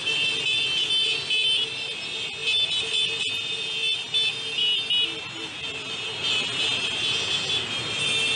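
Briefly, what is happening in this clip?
Many motorcycle horns honking at once in a continuous, overlapping din over the running engines of a long line of small motorcycles.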